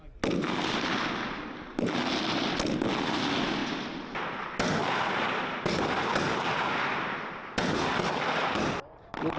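SA80 rifle firing single shots, about eight at uneven intervals, each followed by a long echo that dies away over a second or more.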